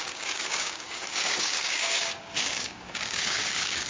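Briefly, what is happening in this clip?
Thin clear plastic bag of plastic-wrapped toilet paper rolls crinkling as it is handled.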